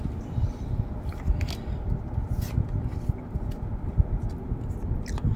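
A Pokémon booster pack being opened and its cards pulled out: short, scattered crinkles and clicks from the foil wrapper and the cards, over a low steady background rumble.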